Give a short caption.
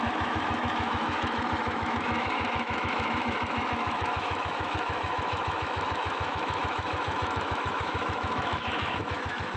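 A power tiller's single-cylinder diesel engine idling steadily, with a rapid, even beat of firing strokes.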